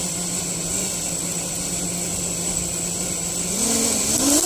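A 5-inch 6S FPV racing quadcopter's four Xing 2206 1950kV brushless motors spinning their props at armed idle on the ground: a steady low hum with a thin high whine. Near the end the pitch rises as the throttle comes up for takeoff, and a loud rush of prop wash starts.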